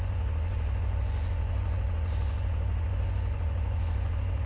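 Snowmobile engine idling steadily: a constant low hum.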